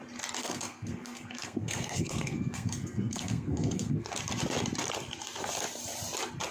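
Crinkling and rustling of a foil snack packet of crispy seaweed being handled and torn open, with a dense run of irregular crackles that eases off near the end.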